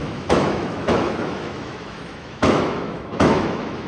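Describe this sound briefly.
Firecrackers bursting one after another, about a dozen sharp bangs at uneven intervals, each trailing off in an echo.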